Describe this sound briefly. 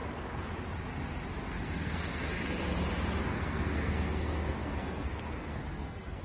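Street traffic: motor vehicles passing on the road. The loudest pass.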